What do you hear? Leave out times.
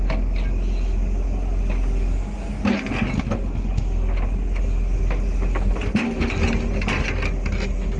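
JCB crawler excavator's diesel engine running steadily while its bucket scrapes and pries out large rocks.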